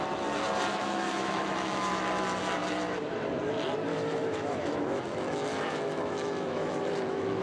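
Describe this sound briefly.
Supercharged small-block Chevrolet V8 of a drag-style race boat running at high revs, its pitch wandering up and down with the throttle and the boat's passing.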